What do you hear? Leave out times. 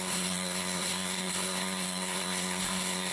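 A 1945 French Stab 1.25 cc two-stroke model diesel engine running steadily at about 5600 rpm.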